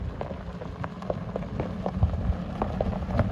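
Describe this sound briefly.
Tyres of a BMW X5 crunching and popping over loose gravel as the SUV rolls slowly past.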